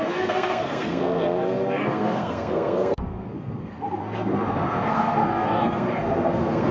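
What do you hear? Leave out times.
BMW E36 coupe drifting: its engine revs up and down again and again as it slides, with tyres spinning and squealing on the asphalt.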